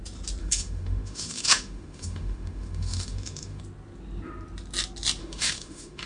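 Small knife scraping and picking the sticky pulp out of a halved bael fruit's hard shell: a faint run of short scrapes and soft clicks, with a few sharper ones near the end.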